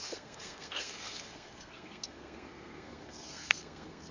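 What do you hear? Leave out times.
Street dogs playing up close, breathing hard and scuffling against a person, in a run of short breathy noises.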